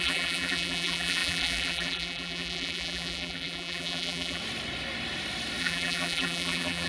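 Steady rush of road traffic: cars driving along a wet, snowy street, tyres and engines blending into a continuous noise.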